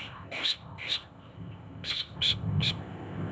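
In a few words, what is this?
woodswallow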